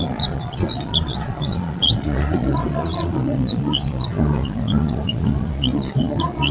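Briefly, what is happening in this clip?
White Leghorn chicks peeping: many short, high cheeps scattered throughout, over a steady low rumble.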